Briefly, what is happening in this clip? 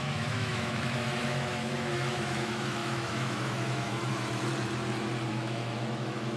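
Midwest modified dirt race cars' V8 engines running hard at racing speed around the track.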